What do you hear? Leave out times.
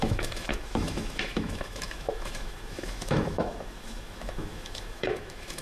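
Chopped chicken being shaken out of a plastic container into a pot of thick soup: irregular light knocks and taps of the container and utensils against the pot, with soft plops.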